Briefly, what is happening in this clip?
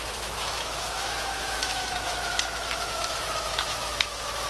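Fire in a fully involved wooden barn, crackling with many sharp pops over a steady rushing noise.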